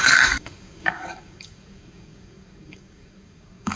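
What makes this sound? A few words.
pouring water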